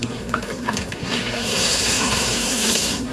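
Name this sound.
seasoning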